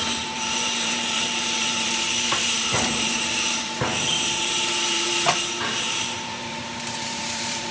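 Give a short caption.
Hydraulic power unit of a 200-ton automatic metal shaving baler running with a steady hum while the press pushes out a compacted bale of steel shavings.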